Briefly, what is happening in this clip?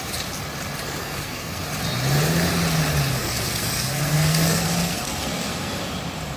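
Diesel multiple unit's underfloor engines running as the train rolls slowly into the platform.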